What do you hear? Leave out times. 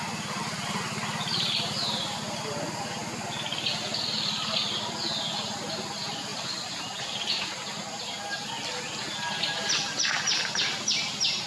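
Outdoor tree-canopy ambience: birds chirping in short high calls throughout over a steady high hiss.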